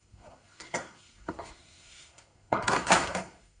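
Metal baking tin and baking tray clinking and scraping as cake slices are lifted out and laid on the tray: a few light clinks, then a longer, louder clatter about three quarters of the way through.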